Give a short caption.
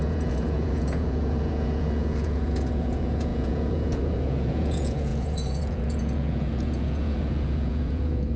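Tow truck's engine running steadily with a constant low drone and a couple of steady hum tones, with light metallic rattles and jingles.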